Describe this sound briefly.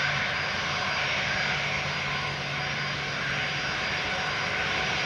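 Ilyushin Il-76TD's four Soloviev D-30KP turbofan engines whining at taxi power.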